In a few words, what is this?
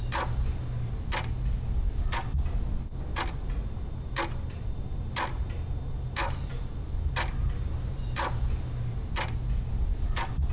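clock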